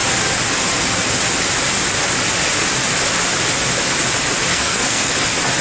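A small waterfall pouring over rocks into a pool: a steady, even rush of falling water with a lot of hiss in it.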